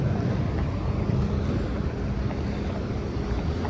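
Wind buffeting the microphone over a steady low rumble of street traffic, with a faint steady hum.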